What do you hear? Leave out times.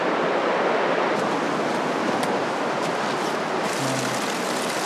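Clear mountain stream running over a shallow pebbly bed.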